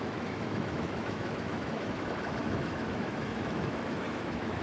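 Steady engine and water noise of a boat under way, with no distinct knocks or changes.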